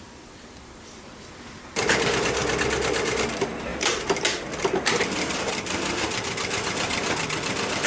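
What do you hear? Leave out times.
JUKI industrial lockstitch sewing machine stitching fabric in runs.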